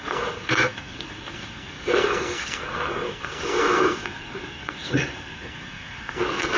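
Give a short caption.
Plastic parts and tubing of a hydraulic robot arm kit being handled and fitted by hand: scattered clicks and rustles.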